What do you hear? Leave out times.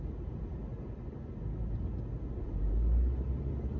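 Road noise inside a moving car's cabin: engine and tyre rumble, steady.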